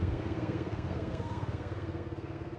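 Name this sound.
engine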